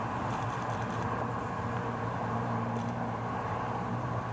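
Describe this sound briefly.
Diesel freight train crossing a steel truss bridge, its locomotive engines a steady low hum, mixed with road traffic passing on the highway bridge close by.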